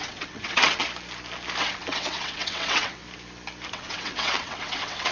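Gift wrapping paper rustling, crinkling and tearing in irregular bursts as two dogs paw, nose and pull at wrapped presents.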